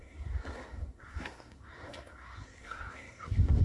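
A bird calling several times with short arching cries, over faint footsteps on a dirt path. A low buffeting rumble, the loudest sound, comes near the end.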